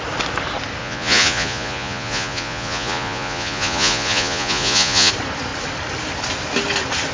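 Footsteps and rustling through dry leaf litter, grass and brush, in several short bursts over a steady background hiss.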